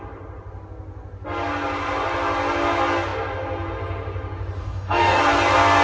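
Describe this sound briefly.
Nathan K5LLA five-chime horn on a GE ET44AC locomotive blowing long, long, short, long.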